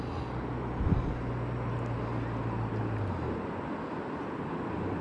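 Steady rush of river water with wind rumbling on the microphone, and a brief thump about half a second in.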